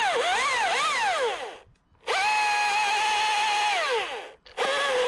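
Chainsaw cutting in three bursts. In the first its whine dips and rises several times under load, in the second it holds steady and then falls away, and the third is short. The saw stops completely between bursts.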